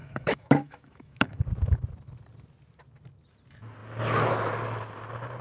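A few sharp knocks and clicks, then a Onewheel Pint electric board rolling past on asphalt about three and a half seconds in: tyre and hub-motor noise with a steady low hum swells and slowly fades away.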